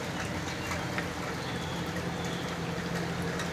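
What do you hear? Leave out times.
Steady rain with muddy runoff water running across gravel and down a paved driveway, with scattered drips and a steady low hum underneath. A few faint, short bird chirps sound over it.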